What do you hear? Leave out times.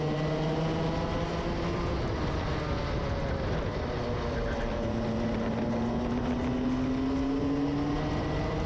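Two-stroke racing kart engine at speed. Its note climbs steadily along each straight and falls away under braking, in four rising sweeps with a dip between each.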